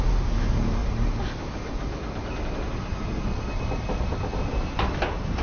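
Steady roar and rumble of a large waterfall, with a few sharp knocks near the end.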